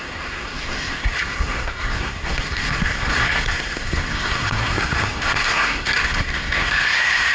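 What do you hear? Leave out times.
Skis scraping and hissing over packed snow during a downhill run, swelling with each carved turn, with scattered small knocks.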